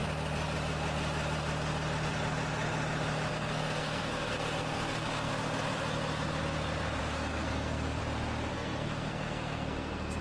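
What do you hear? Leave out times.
Fire truck engine running steadily at idle, heard up close.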